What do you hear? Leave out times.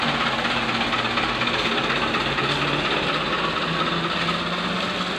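Diesel engine of a loaded Mitsubishi light dump truck running at low revs as the truck creeps forward.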